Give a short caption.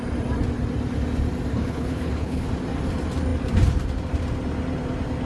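Inside a moving Alexander Dennis Enviro 200 MMC single-deck bus with a Voith automatic gearbox: steady engine and road rumble under a drivetrain hum that holds one pitch.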